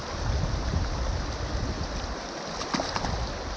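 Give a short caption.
Shallow river current running steadily, with wind buffeting the microphone in uneven low gusts.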